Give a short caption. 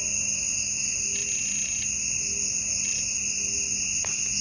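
Night insect chorus of crickets trilling steadily.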